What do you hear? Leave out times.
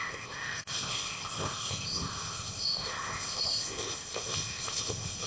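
Thick kootu bubbling as it simmers in a clay pot over a wood fire.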